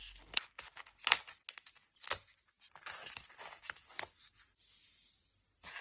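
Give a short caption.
Close-up paper handling: journal pages and sheets of patterned scrapbook paper are rustled, tapped and slid into place, with many sharp clicks and short crinkles.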